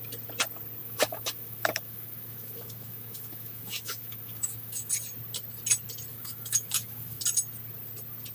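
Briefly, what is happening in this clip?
Hand-weeding in wood-chip mulch: irregular scratching, rustling and sharp little clicks as gloved hands and a small metal hand weeder dig and tear out weeds.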